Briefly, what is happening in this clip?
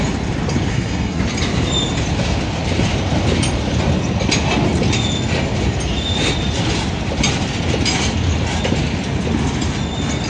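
Long freight train of covered goods wagons rolling past: a steady low rumble with the wheels clicking over rail joints.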